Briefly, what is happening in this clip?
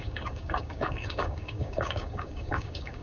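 Shiba Inu eating salmon steak and broccoli off a wooden board: quiet, irregular chewing and biting, a steady run of small clicks and crunches.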